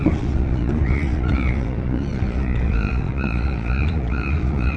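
Birds calling in a series of short, repeated calls, several a second in the second half, over a low steady background rumble.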